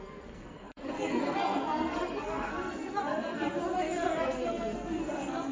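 A group of young women chattering at once in a classroom, many overlapping voices with no single speaker clear. A sudden brief break about half a second in, after which the chatter is louder.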